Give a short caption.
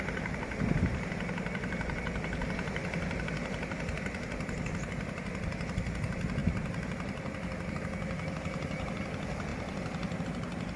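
Diesel locomotive engines running steadily under load, climbing an uphill grade.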